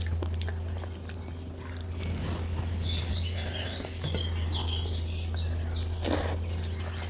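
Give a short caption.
Two people eating by hand: chewing roti and rice with saag, with a few sharp clicks of fingers and food against steel plates, over a steady low hum.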